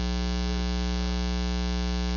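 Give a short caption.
Steady 60 Hz mains hum and buzz on the recording, with a stack of overtones. It is ground-loop noise induced by powering the camera from its AC adapter while recording.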